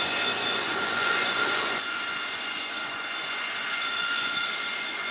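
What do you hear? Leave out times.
AV-8B Harrier II's Pegasus turbofan running steadily with a high jet whine made of several held tones over a rushing hiss.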